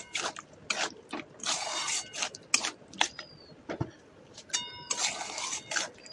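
A spatula scraping and stirring through thick potato masala in a metal kadai, a run of short irregular scraping strokes against the pan as the potatoes are sautéed in the spice paste.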